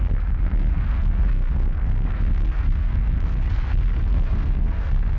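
Strombolian eruption at Stromboli's summit vent: a loud, steady, low roar of gas jetting out and throwing up lava fragments, with no separate bangs.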